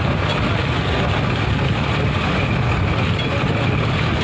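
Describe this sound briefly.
Steady engine and road noise of a moving bus heard from a passenger seat at an open window, strongest in the low end, with no sudden events.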